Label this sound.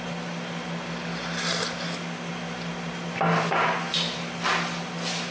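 kitchen cupboard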